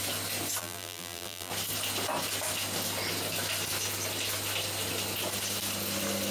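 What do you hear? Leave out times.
Glass jars and bottles clinking and knocking against each other in a fridge door shelf as a small child handles them.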